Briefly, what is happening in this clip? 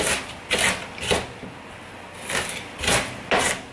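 Kitchen knife chopping sliced onion on a plastic cutting board.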